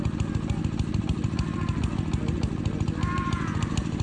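A motor vehicle's engine running steadily at close range, with a fast, even low pulsing.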